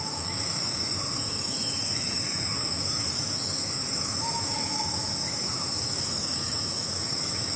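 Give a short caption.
Steady, high-pitched chorus of forest insects such as crickets, continuous and unvarying.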